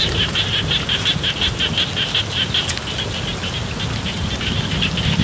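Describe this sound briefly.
Frogs calling in a steady chorus of rapid, evenly spaced high-pitched pulses, over a low rumble.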